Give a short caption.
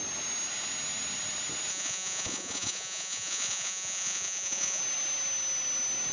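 Handmade turbojet engine running at about 69,000 rpm with a loud, steady jet roar.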